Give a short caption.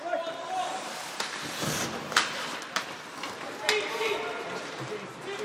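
Ice hockey play: hockey sticks clacking against the puck and each other, and the puck knocking into the boards, in scattered sharp knocks, with voices calling out across the rink.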